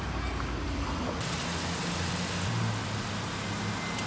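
Steady low rumble of a moving car's road and engine noise.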